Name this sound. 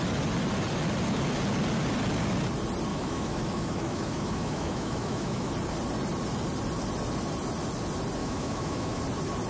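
jet aircraft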